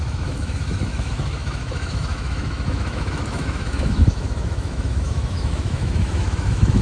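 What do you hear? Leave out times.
A vehicle engine running while under way, a steady low rumble with a few short knocks.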